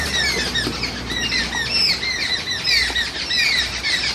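A flock of babblers calling: harsh squawking calls, each falling in pitch, several a second and overlapping in a continuous chatter.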